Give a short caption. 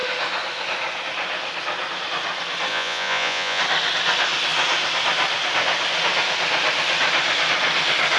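Steam whistle of the 0-6-0 saddle tank locomotive No. 1015 'Horden'.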